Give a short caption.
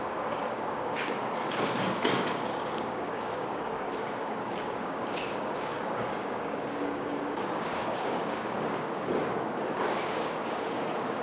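Scattered knocks and bangs of a metal cabinet being carried up wooden stairs, over a steady background hum.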